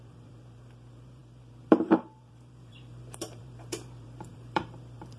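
Silicone pastry brush knocking and tapping against a baking dish while brushing a wet coating over rolled tortillas: a loud cluster of knocks about one and a half seconds in, then a few single sharp clicks about half a second apart, over a low steady hum.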